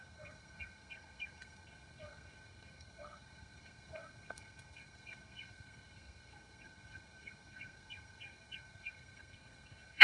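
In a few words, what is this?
rooster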